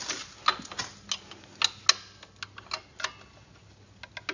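Irregular sharp metallic clicks, two or three a second, from a 12 mm wrench being worked on a motor mount bolt behind the drive chain.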